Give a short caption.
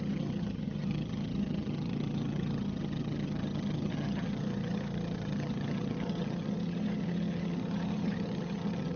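Small go-kart engine running steadily with a constant note.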